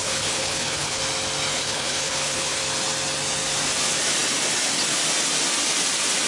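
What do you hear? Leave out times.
Electric high-pressure washer rinsing degreaser off a car, its motor and pump humming steadily under the hiss of the jet.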